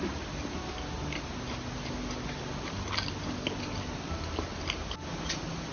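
A person chewing food with the mouth closed: soft, scattered mouth clicks over a low steady hum.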